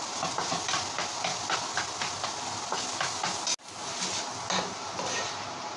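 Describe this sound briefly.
Eggs sizzling in a hot non-stick frying pan while a wooden spatula scrapes and taps against the pan many times, scrambling them.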